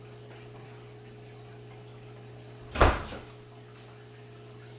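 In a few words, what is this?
refrigerator door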